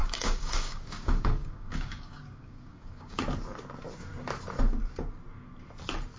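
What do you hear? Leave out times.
Trading cards and a cardboard card box being handled on a counter: scattered clicks, taps and rustles.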